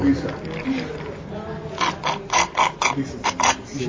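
Casino chips being handled at a blackjack table: a quick run of small, sharp clicks in the second half, over low voices.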